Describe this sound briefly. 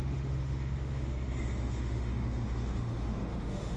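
A vehicle engine running steadily.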